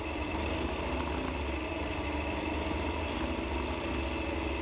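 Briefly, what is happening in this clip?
Dune buggy engine running loud and steady at a near-constant pitch while the buggy drives across sand, heard close up from a mount on its roll bar.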